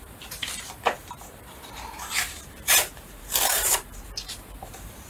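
Paper being handled on a desk: a few brief rustles and rubs, the loudest two about two and a half and three and a half seconds in.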